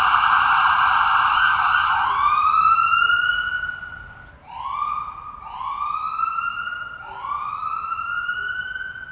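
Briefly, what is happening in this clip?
Ambulance siren.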